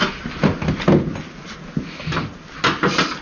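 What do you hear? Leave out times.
Hands working the metal cover off a hybrid car's IMA battery compartment: a series of clicks and knocks with short scraping sounds of metal panels and fasteners being handled.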